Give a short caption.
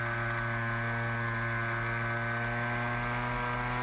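Wind rushing past a Skywalker FPV plane's onboard camera while it glides.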